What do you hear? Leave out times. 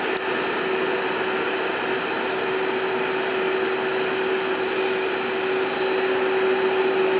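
Jet airliner engines running steadily.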